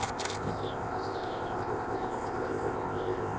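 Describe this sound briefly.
A train passing at steady speed: even rolling noise from wheels on rail, with several quick groups of clicks as wheelsets run over rail joints.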